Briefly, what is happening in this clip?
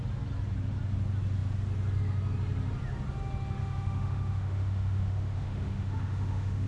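A steady, low engine hum, with faint voices in the background.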